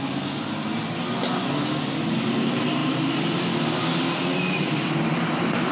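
Formula 4 single-seater race cars running on the circuit, several engines sounding at once in an overlapping drone whose pitches shift up and down, growing louder about one and a half seconds in.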